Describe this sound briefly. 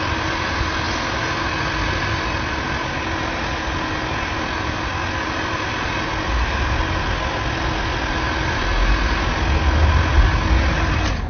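Electric heat gun running steadily: an even blowing hiss from its fan with a faint steady hum.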